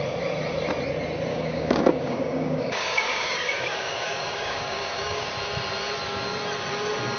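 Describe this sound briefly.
Electric motors of a Huina RC excavator whining as it moves its arm and bucket.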